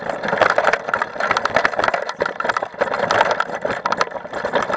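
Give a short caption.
Mountain bike rolling fast over a bumpy dirt forest trail: a continuous rattling rush of tyres, chain and frame that swells and dips with the terrain.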